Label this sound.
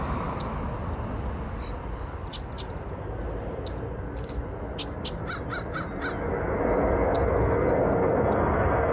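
jet airliner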